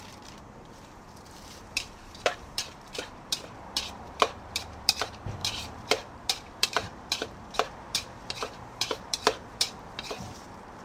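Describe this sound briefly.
Oil sizzling on a hot flat-top griddle.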